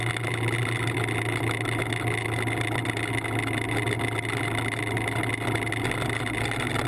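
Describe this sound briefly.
Motorcycle engine running at a steady cruise, a low even drone.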